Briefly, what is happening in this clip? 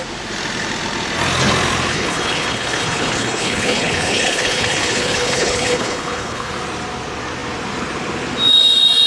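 Outdoor vehicle noise from trucks and buses.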